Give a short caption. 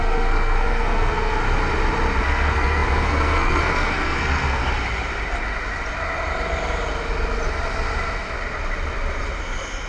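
Go-kart engine running at speed, its pitch repeatedly rising and falling, over a steady low rumble.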